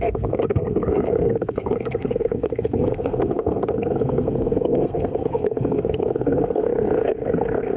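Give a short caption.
Underwater sound in a swimming pool: muffled sloshing and gurgling of water as a small dog paddles, over a steady hum.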